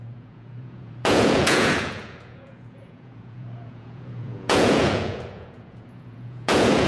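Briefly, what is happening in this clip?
Gunshots echoing inside an indoor shooting range: about eight sharp cracks at irregular intervals, some in quick pairs, each with a ringing tail. A steady low hum runs underneath.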